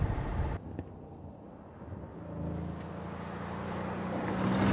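Mercedes-Benz C63 AMG Estate's V8 engine running at speed, its note growing steadily louder as the car approaches, after a sudden cut from a louder low rumble under a second in.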